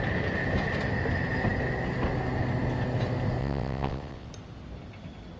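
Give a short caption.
Narrow-gauge steam train, a Saxon IV K locomotive and its coaches, rolling past close by, with a steady high wheel squeal from the curve and clicks over the rail joints.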